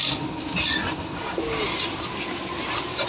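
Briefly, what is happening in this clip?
Interior of a JR East E231-1000 series electric commuter train car pulling away.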